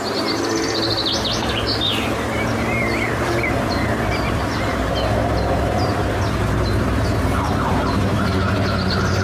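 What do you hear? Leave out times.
Songbirds chirping and singing in short phrases over a steady low hum.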